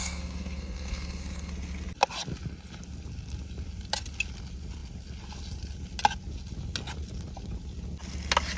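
Pasta sizzling in a cooking pan as it is stirred, with four sharp knocks spaced about two seconds apart.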